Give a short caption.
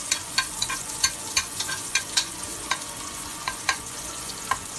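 Chopped garlic sizzling as it hits hot oil in a nonstick pot.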